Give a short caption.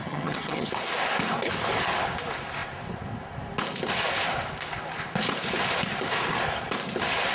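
Gunfire at an outdoor rifle range.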